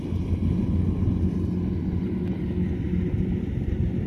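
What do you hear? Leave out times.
Rice combine harvester's diesel engine running steadily, a continuous low drone with no breaks or changes in speed.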